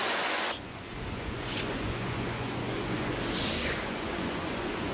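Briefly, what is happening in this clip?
Steady rushing hiss of water.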